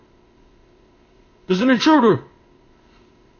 Speech > Solo speech
Henchman Intruder Alert
Send us what you use it in! We'd love to see your work. Check it out here!
alarm, alert, combat, enemy, fighting, goon, Henchman, punch, thug